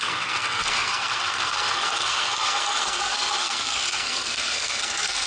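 Motorized toy train running along its track, its small motor and gears making a steady whir.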